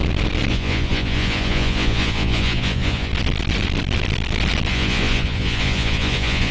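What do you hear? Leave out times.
Car engine accelerating hard, heard from inside the cabin.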